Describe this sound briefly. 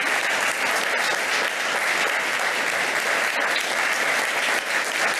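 Audience applause in a lecture hall, many people clapping steadily and without a break.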